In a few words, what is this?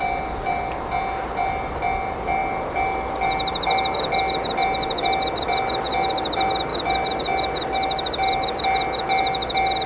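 crossing bell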